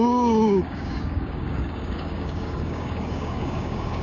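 A man's voice gives one short drawn-out note that rises then falls, under a second long, over the steady low rumble of an idling semi truck's diesel engine, which carries on alone afterwards.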